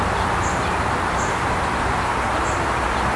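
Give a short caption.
Steady outdoor background noise.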